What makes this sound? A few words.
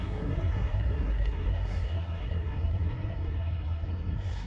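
locomotive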